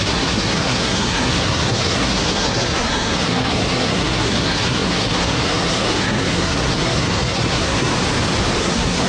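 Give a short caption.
Steady rush of small waterfalls and cascades pouring over boulders in a rocky mountain stream.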